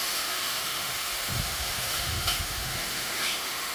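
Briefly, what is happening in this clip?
Electric buffing wheel spinning up and running steadily while buffing a stainless steel motorcycle exhaust header pipe with white polishing compound.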